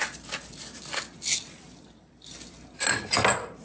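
Hand-twisted pepper mill grinding black peppercorns: a run of quick ratcheting clicks, about three to four a second. After a brief pause, a few louder sharp clacks come near the end.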